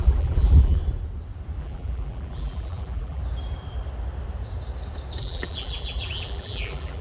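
A small songbird singing a few high, falling phrases over quiet woodland background, with a low rumble in the first second. Near the end come crunching footsteps on dry leaf litter.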